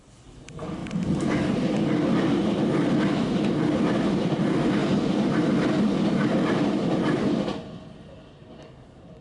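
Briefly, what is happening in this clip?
A limited express train running past close by on the adjacent track, heard from inside a stopped train.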